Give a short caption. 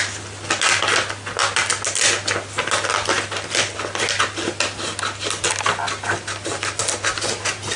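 Small scissors snipping through a printed paper craft sheet.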